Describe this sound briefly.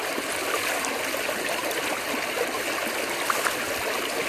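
Creek water rushing steadily through an aluminium gold-prospecting sluice box over gravel, with a few faint clicks.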